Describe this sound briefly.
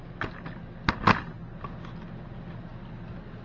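A few light knocks and clicks.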